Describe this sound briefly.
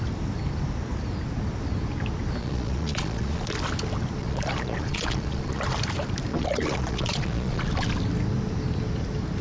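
Kayak paddling: paddle blades splashing into the water at irregular intervals, over a steady low rush of water moving past the plastic hull of a small Pelican kayak.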